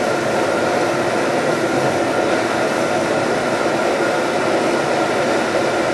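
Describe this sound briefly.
MSR XGK liquid-fuel camp stove burning steadily inside a home-made ammo-can engine preheater, a constant loud rushing noise with a few fixed tones in it.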